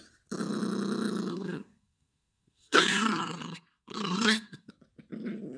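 Yorkshire terrier play-growling over its plush toy: a long growl, then two louder barking growls, then a shorter growl near the end.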